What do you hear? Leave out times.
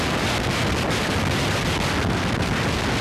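Steady wind noise on an action camera's microphone while riding a motorcycle at highway speed: an even rush with no clear engine note standing out.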